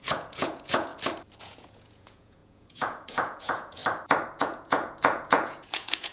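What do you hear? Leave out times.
Kitchen food-preparation sounds: runs of quick knocks and clicks from utensils on a work surface, in several clusters with quiet pauses between.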